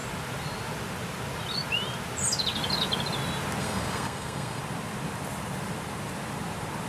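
Steady low outdoor background rumble, with a small bird chirping a few quick rising notes around the middle.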